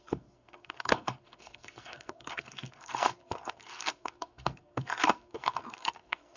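Plastic wrap crinkling and tearing off an Upper Deck hockey card box, then the cardboard box opened and the foil card packs rustling as they are pulled out. It comes as a run of irregular crinkles and snaps.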